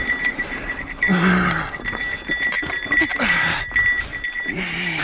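A mountain biker breathing hard on a climb: three loud voiced exhales, about two seconds apart, each falling in pitch.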